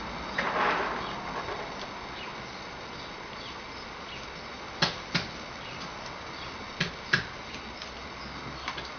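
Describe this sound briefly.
Wood fire burning under a wide paella pan of boiling broth.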